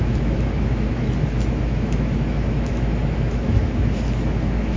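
Steady low background hum with a few faint, light clicks as a small keychain charm is handled and pushed together.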